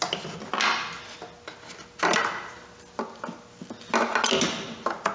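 Hard plastic clicks and small knocks from a tail-light bulb socket and bulb being handled and worked loose from the housing, with a quick run of clicks near the end.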